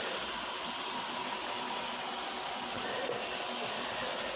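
Steady hiss that cuts off suddenly near the end, with one short knock about three seconds in.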